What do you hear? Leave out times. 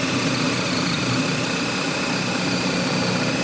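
Milwaukee brushless drill driver in drill mode, high gear, boring a 1 1/8-inch spade bit into a softwood board under heavy load on a 2 Ah battery.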